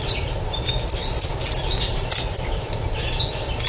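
Flaky salt pinched and sprinkled by hand onto pretzel dough on parchment paper: light, scattered ticks and patter of salt grains landing, over a steady low hum.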